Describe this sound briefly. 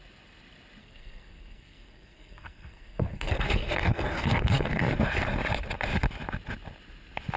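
Shallow stream water splashing and sloshing around a hand and a brook trout held at the surface against a waterproof action camera, in four bouts separated by quieter stretches.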